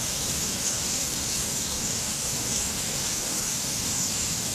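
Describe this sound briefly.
Steady rush of fast-flowing river water.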